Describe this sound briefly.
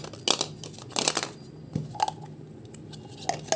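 Hard plastic clicking and tapping as an orange plastic surprise-egg capsule is handled and pried open, in scattered clusters of sharp clicks, over a steady low hum.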